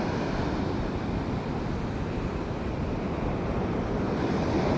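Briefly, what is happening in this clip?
Ocean surf breaking steadily on a sandy beach, with wind on the microphone.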